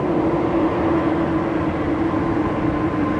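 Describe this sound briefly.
Jet engines of an Airbus A320neo airliner running as it rolls along the runway: a steady rumble with a held low hum and a thin, higher whine.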